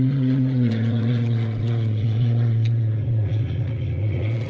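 A steady engine drone, its pitch sinking slightly. Faint clicks of a brake pad being handled at the caliper.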